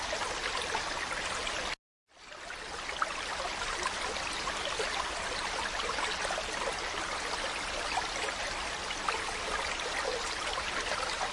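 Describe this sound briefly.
Shallow stream water running steadily over pebbles, an even trickling rush.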